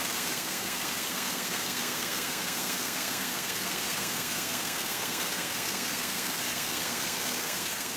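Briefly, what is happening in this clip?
Steady, loud rushing noise with a faint low hum underneath, unchanging throughout.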